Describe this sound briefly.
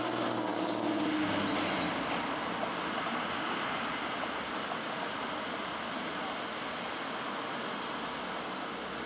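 Downtown street traffic at an intersection: a steady hum of passing and waiting vehicles.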